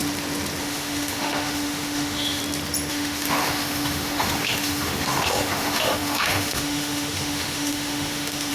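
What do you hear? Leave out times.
Ragi dosa frying in oil on a hot tawa: a steady sizzle.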